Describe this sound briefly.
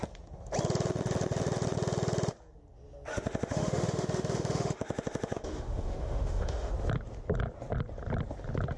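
Electric gel blaster firing on full auto in repeated bursts, a rapid clatter of shots broken by short pauses.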